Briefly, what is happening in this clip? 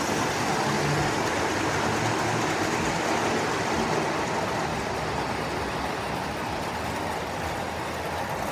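O gauge model goods train running on metal track: a steady rolling rattle of wheels on rail.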